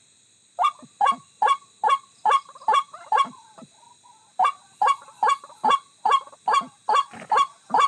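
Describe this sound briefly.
White-breasted waterhen (ruak-ruak) lure call.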